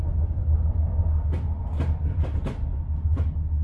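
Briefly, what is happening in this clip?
Low, steady running rumble heard from inside a moving city transit vehicle, with frequent sharp clicks and rattles over it.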